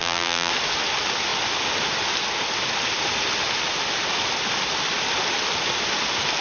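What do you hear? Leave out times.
Small waterfall cascading over rocks into a shallow pool: a steady, unbroken rush and splash of falling water.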